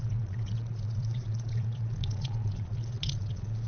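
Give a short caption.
Water being poured off the top of a tub of settled clay slurry, splashing and dripping onto the dirt in many quick small drops, over a steady low hum.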